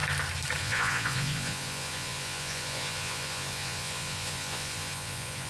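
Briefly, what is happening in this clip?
Thin slices of raw green banana deep-frying in hot oil in a frying pan, sizzling with many sharp crackles as fresh slices go in and are stirred.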